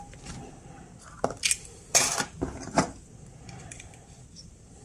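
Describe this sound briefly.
Handling noise on a desk: irregular rustles and light clicks as hands move a Geiger-counter probe, its alligator-clip lead and a bagged sample about.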